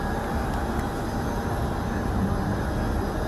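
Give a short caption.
Steady low rumble of open-air airfield noise with a faint steady whine from distant taxiing aircraft engines.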